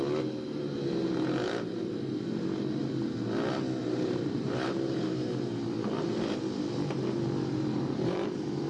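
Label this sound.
motorcycle engine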